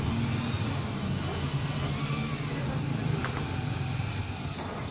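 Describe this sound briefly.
Handheld power drill working on a steel sign frame, its motor whine coming and going, over a steady low engine hum.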